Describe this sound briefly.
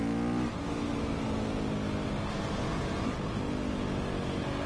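KTM 690 SMC R's single-cylinder engine revving hard under acceleration, its pitch climbing and falling again and again, with brief sharp drops as the throttle closes or a gear is shifted.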